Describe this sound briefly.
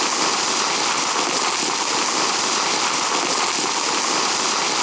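Fine sand trickling in a steady stream: a constant, even hiss that never stops or changes.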